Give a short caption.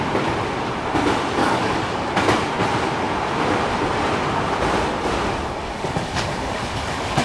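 Express passenger train running, its coach wheels clattering over the rail joints with a steady din and frequent sharp clacks.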